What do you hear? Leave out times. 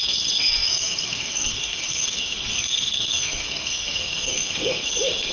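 Night insects chirping and trilling steadily, a high, evenly repeating chorus that shifts abruptly a few times.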